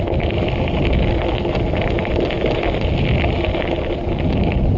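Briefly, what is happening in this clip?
Mountain bike rolling over a loose gravel track: tyres crunching on stones, with the frame and parts rattling in a dense run of small clicks.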